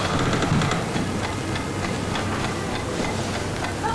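Wooden mantel clock ticking faintly and steadily, about two ticks a second, in an otherwise near-silent room, with a soft thump about three-quarters of a second in.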